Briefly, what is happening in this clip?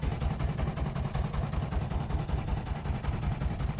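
Boat engine running steadily with a fast, even low throb.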